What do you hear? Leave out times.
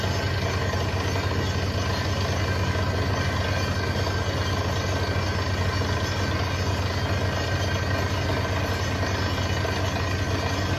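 Truck-mounted water-well drilling rig running loud and steady while air drilling. Its engine and compressor noise mixes with the rush of air blowing rock dust out of the borehole.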